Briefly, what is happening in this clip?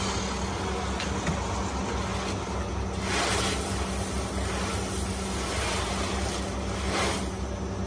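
Factory machinery running with a steady low electric hum.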